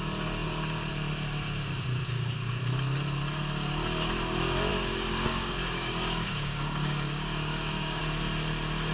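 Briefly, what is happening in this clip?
ATV engine running while driving over rough ground, its pitch rising and falling with the throttle.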